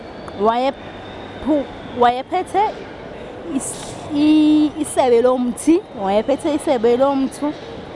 clipping from the original recordings for what became the radio piece LONG WALK abridged